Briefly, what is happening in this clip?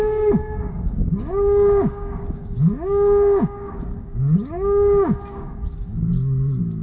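Cattle mooing over and over.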